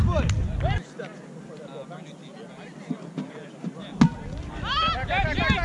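Players shouting across an open field, with wind rumbling on the microphone. It goes quieter for a few seconds, then a single sharp thud, the loudest sound, comes about three and a half seconds in, and the shouting picks up again.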